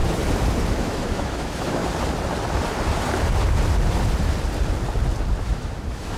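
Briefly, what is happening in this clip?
Lake waves washing and breaking over a pebble shore, with wind buffeting the microphone as a deep rumble.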